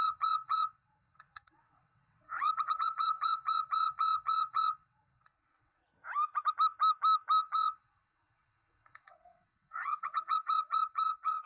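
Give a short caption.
Female zebra dove calling for a male.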